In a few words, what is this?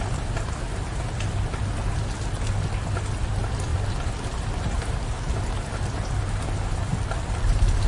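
rain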